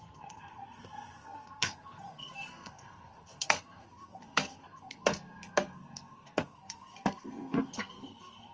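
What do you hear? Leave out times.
A heavy cleaver chopping buffalo meat and bone on a wooden butcher's block: about a dozen sharp chops at uneven intervals.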